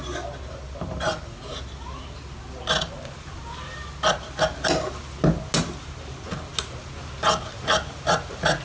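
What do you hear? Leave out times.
Scissors cutting through stiff paper collar canvas.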